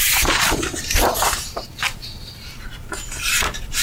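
A sheet of paper being folded in half lengthwise and creased by hand: soft rustling and sliding, with several sharp crinkles as the fold is pressed down.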